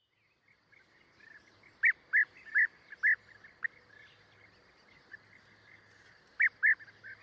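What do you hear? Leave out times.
European bee-eaters calling.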